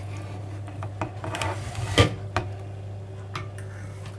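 Plastic serving spoon and fork clicking and scraping against a dish and a plate while a piece of cooked salmon is lifted and eased apart: a handful of separate light taps, the sharpest about two seconds in.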